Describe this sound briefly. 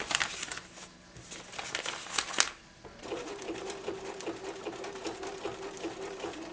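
Bernina sewing machine zigzag-stitching to couch yarn onto a quilt, its motor humming steadily with a fast stitch rhythm.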